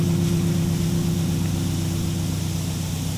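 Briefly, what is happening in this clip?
Old farm tractor's engine running steadily as it tows felled trees on a chain, slowly fading as it pulls away.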